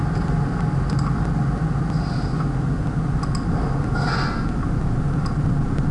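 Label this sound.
computer mouse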